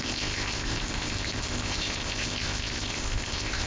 Soundscapes > Nature
snowmelt rapid
Rapid Snowmelt on Mt. Rainier, June of 2021. The recorder was placed in a little shielded gully area. Recorded with Sony pcm-d100.
snowmelt, mountain, snow, water, river, brook, melt, stream